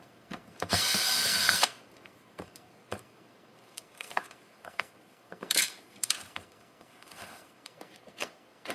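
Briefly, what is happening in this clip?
Cordless drill/driver backing out laptop bottom-cover screws.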